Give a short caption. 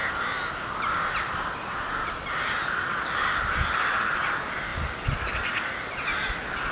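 A flock of birds calling over and over, a dense and continuous chorus of short calls.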